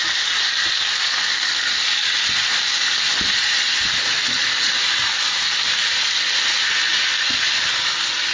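Veal cubes and sliced onions sizzling in hot oil in a frying pan as they are stirred with a plastic spatula, with a few light knocks of the spatula against the pan. The sizzle dies down just before the end.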